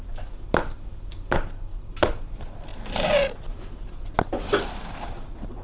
Sound effects > Objects / House appliances
Sound of chopping on cutting board and moving chopped items aside at the end.
soundeffect, soundscape, effect